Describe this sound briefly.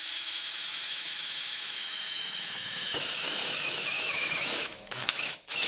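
Makita cordless drill running a Unibit-style step bit through thin furnace sheet metal to make a starting hole for the cut-out. A few short bursts.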